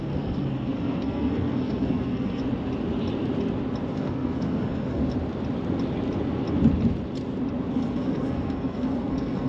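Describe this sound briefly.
Steady engine drone and tyre noise on a wet highway, heard from inside a moving vehicle's cab. A faint, even ticking sits above the drone.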